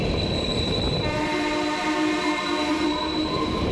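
Kalka–Shimla narrow-gauge toy train's horn sounding one long, steady blast starting about a second in, over the running noise of the coaches rolling on the track, with a thin high squeal under it.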